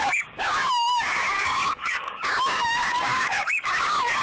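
Small black dog giving loud, high, wavering cries in near-continuous bouts with brief breaks between them: its protest at hands trying to pick it up.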